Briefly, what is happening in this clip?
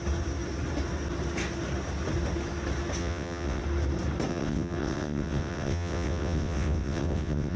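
Running noise of a Volk's Electric Railway two-axle car on its narrow-gauge third-rail track: a steady rumble of wheels on rail with wind on the microphone.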